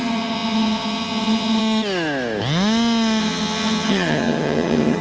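Small two-stroke top-handle chainsaw revved twice to full throttle: it screams up and holds high for about two and a half seconds, dips, revs up again for about a second and a half, then drops back to idle.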